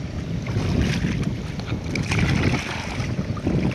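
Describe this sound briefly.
Shallow muddy water splashing and sloshing as hands dig and grope through the lake bottom, in several bursts, over a steady rumble of wind on the microphone.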